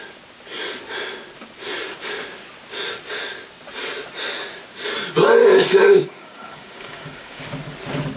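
A young man's wordless vocal sounds in short bursts, about two a second. About five seconds in comes a single loud shout lasting under a second, followed by quieter low sounds of movement.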